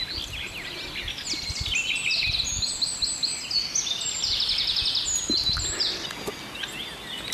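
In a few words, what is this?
songbirds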